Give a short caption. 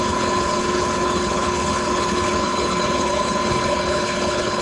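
Metal lathe running steadily with its chuck spinning, a constant whine of several held tones, while a hand-fed tool takes a taper cut on the compound rest.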